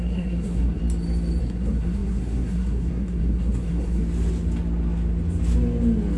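Steady electrical hum of a window air conditioner, with a brief low vocal sound about five and a half seconds in as the man's shoulder is stretched.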